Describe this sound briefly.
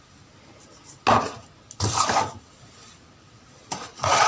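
Objects being handled and moved by hand on a hard surface: irregular knocks, scrapes and rubbing.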